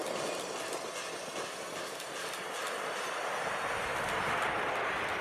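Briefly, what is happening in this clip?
Jet roar from a formation of eight Alpha Jet trainers with twin turbofan engines, passing overhead and climbing.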